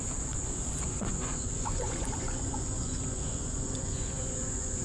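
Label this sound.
fish splash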